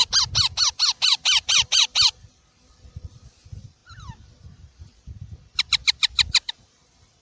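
Green parakeet chicks calling: a fast run of about ten short squawks, each falling in pitch, then one faint call, then a second run of about eight shorter squawks about five and a half seconds in.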